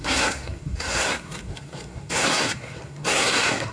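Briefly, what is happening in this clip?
A leaf rake scraping over dry grass and dirt in short, even strokes.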